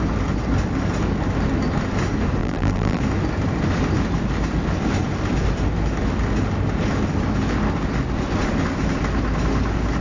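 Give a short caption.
Voith Schneider tug's diesel engine running under load on a towline, a steady loud rumble.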